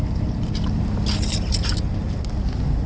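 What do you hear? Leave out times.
Fishing boat's engine running steadily with a low drone, over wind and water noise.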